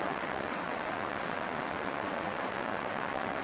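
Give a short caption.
Waterfall and rocky mountain stream, a steady, even rush of falling water over stone.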